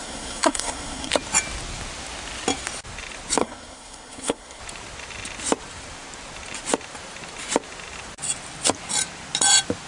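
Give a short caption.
A large knife chopping cabbage and carrot on a tree-stump cutting board: sharp, irregular knocks of the blade striking the wood, with quicker runs of strokes in places.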